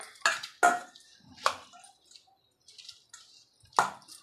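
Stainless steel potato masher pressing boiled potato and roti crumbs and knocking against a steel bowl, making a few irregular metallic clinks, some with a short ring.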